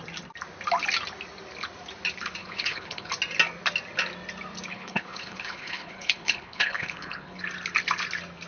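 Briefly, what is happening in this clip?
Water splashing and dripping in a steel bowl as hands rinse raw fish pieces.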